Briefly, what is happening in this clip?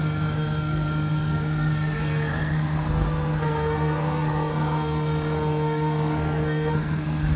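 1996 FADAL VMC 4020 CNC mill's spindle running steadily at 10,000 rpm while a 3-flute end mill faces off a metal block at 150 inches a minute, under coolant spray.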